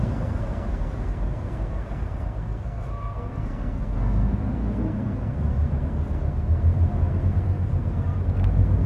Young tourists discuss about sexfriends, water of the Seine river is flowing on stairs, a big tourist boat begins to navigate.
23 September, 15:10